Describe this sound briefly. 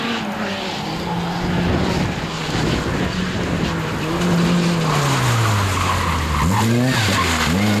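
Rally car engine approaching.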